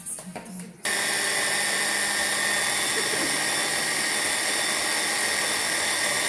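Handheld immersion blender switched on about a second in, running steadily with a high motor whine as it blends a liquid mixture in a tall beaker. The sound breaks off briefly near the end and comes straight back.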